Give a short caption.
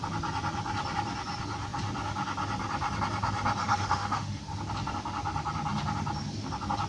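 Graphite pencil scratching on drawing paper in quick, repeated hatching strokes, with brief pauses where the pencil lifts off.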